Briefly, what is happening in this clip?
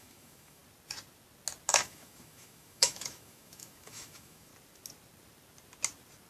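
Precision screwdriver turning small screws into a metal hard-drive caddy: faint, irregular metallic clicks and ticks, some in quick runs, with a few louder clicks.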